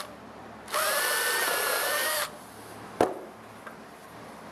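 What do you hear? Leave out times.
Cordless drill boring pilot holes in pine trim boards, pre-drilling so the pine doesn't split.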